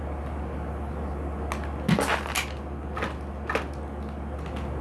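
A low steady hum with a cluster of sharp crackling clicks, the loudest about two seconds in and a few smaller ones over the next two seconds.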